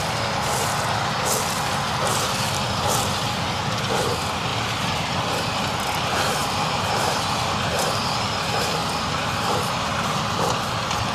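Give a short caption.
Fendt Ideal 7 combine harvester with its seven-cylinder engine running steadily while threshing winter wheat, a constant mechanical drone with faint scattered ticks.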